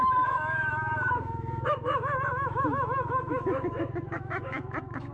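A dog howling: long held notes at first, then a wavering, warbling pitch. A steady low hum runs underneath.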